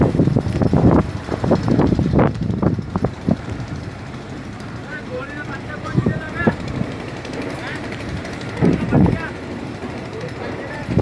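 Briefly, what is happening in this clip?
Voices talking on and off over a steady low rumble from a wooden fishing boat's engine as the boat moves off through the water.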